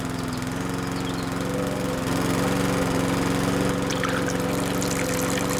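Small electric motor of a miniature homemade sugarcane juice crusher running steadily with a constant hum, getting a little louder about two seconds in, with faint crackling over it as the rollers work.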